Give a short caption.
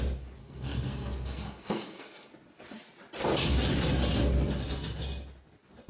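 Movement and handling noise around an office chair: the chair shifting and creaking as a person gets up out of it.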